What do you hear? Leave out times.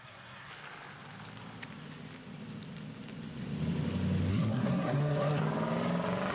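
2011 Nissan Titan's 5.6-litre V8 running through Berk B-pipes, high-flow Magnaflow cats and a Dynomax Bullet muffler.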